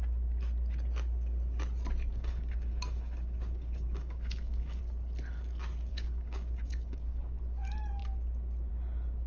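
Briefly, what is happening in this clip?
Wet chewing with scattered clicks.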